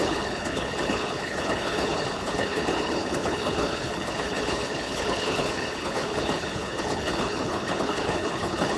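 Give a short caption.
Long engineering freight train of hopper wagons, hauled by a Class 66 diesel locomotive, rolling steadily past at close range: a continuous rumble with wheels clattering over the rails.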